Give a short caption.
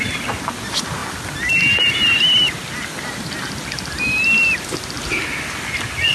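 Short, high, wavering calls from young frigatebirds in a nesting colony.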